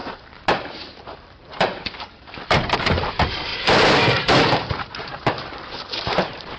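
A string of AR-15 rifle shots, unevenly spaced, with a quick, overloading run of shots about four seconds in.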